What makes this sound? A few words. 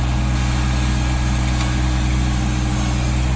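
tractor engine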